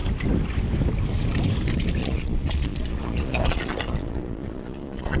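Wind buffeting the microphone, a steady low rumble, with scattered small clicks and ticks over it.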